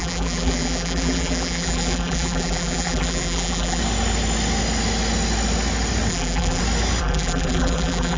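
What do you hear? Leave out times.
Boat engine running steadily with a low, even drone.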